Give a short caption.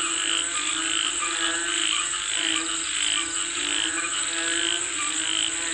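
A dense chorus of frogs croaking, many overlapping pulsed calls repeating without a break. A steady high-pitched whine runs underneath throughout.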